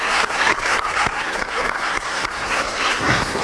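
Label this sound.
applause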